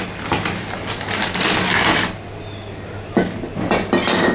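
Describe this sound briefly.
Cardboard packing and plastic wrap rustling and scraping as a baby bed rail guard is unpacked from its carton, with small clinks and knocks of the parts.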